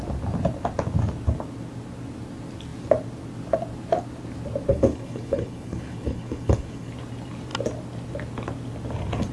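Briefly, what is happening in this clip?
German Shepherd chewing and gnawing on a bone: irregular wet, squishy crunches and sharp clicks of teeth on the bone, coming in uneven clusters.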